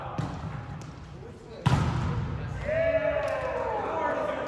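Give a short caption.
A volleyball being struck by hand and bouncing on a gym floor during a rally: a series of sharp smacks.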